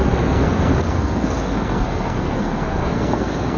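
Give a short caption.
Steady rushing of a mountain river's flowing water.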